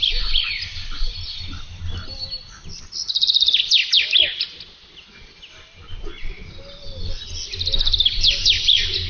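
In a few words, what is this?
songbird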